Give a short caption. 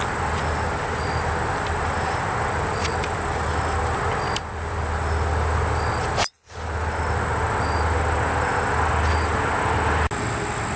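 Golf clubs striking balls off the tee.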